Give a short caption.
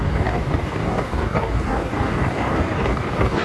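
Wind buffeting the microphone while riding a Royal Enfield Himalayan, with the single-cylinder motorcycle's engine and road noise underneath in a steady rush.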